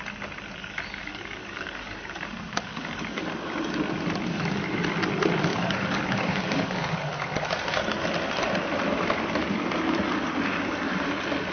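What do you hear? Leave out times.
Model railway train, a Great Western B set, pulling away and running along the track.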